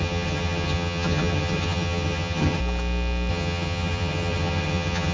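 Steady electrical mains hum with a stack of overtones, with a few faint computer keyboard key clicks scattered through it.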